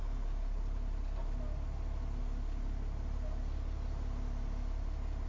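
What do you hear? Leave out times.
Front-load garbage truck's diesel engine running steadily at low speed, heard from inside the cab as a deep, even drone.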